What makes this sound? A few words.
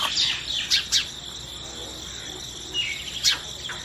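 cement pouring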